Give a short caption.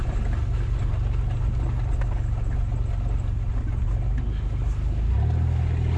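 Off-road 4x4's engine running steadily under load as it drives over a rough forest trail, heard from inside the cab, with scattered knocks and rattles from the bodywork.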